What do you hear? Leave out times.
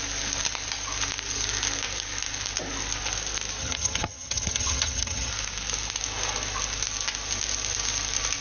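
Egg omelette with chopped tomato, onion and green pepper sizzling in an aluminium frying pan, a steady hiss with scattered small pops and crackles.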